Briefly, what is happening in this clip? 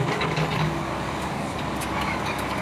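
Small tracked excavator's diesel engine running under work, with scattered knocks and clanks as it digs and moves on its tracks.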